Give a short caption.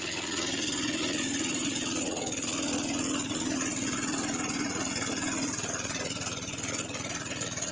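Small motorboat's engine running steadily while the boat is underway.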